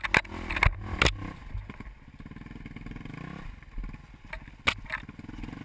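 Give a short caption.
Dirt bike engine running on a trail ride.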